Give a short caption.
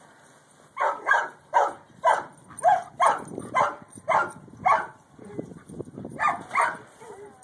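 Giant Schnauzer barking.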